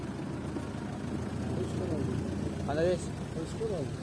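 A vehicle engine idling close by: a steady low rumble. A short voice call cuts in about three seconds in.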